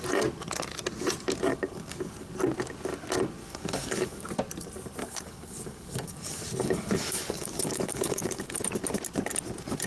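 Socket wrench tightening small bolts on a metal mounting bracket: scattered metal clinks and knocks, then fast, even ratchet clicking from about six and a half seconds in.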